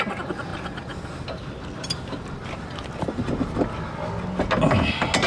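Scattered light metallic clicks and knocks of hand-fitted car suspension hardware being worked at the front steering knuckle and strut, with a quick cluster of clicks at the start and single ones after.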